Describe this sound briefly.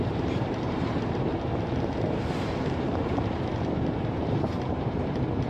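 Optare Solo SR single-deck bus on the move, heard from inside the cabin: a steady engine drone under road noise, with a few short clicks.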